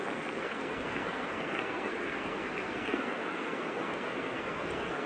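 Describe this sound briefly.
River water running: a steady rush of flowing current.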